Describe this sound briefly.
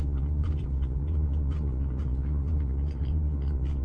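Steady low rumble inside a parked car's cabin, with faint, irregular small clicks of a man chewing a mouthful of sushi roll.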